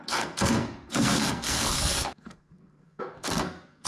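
A power driver spinning out 10 mm bolts in several short bursts: three longer runs in the first couple of seconds, then briefer ones near the end.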